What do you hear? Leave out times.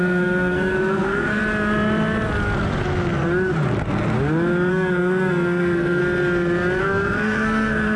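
Heard from the cockpit: a Focus midget race car's Ford Focus four-cylinder engine running hard on a dirt oval. Its pitch rises and holds.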